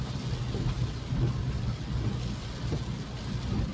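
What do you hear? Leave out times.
Engine and road noise heard from inside a moving vehicle: a steady low rumble with scattered light knocks.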